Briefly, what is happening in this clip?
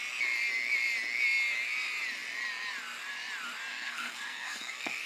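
Electric power tool working wood, a high-pitched whine that dips and rises in pitch as the load changes, with a few light knocks.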